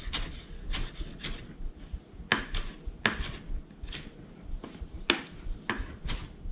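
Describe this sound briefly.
Kitchen knife chopping fresh chives on a wooden cutting board.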